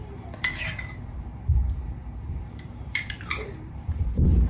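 Metal spoon clinking and scraping against a mayonnaise jar and a glass baking dish while spoonfuls of mayonnaise are scooped out and dropped onto the salad, with a few sharp clinks and a couple of dull thumps, the louder one near the end.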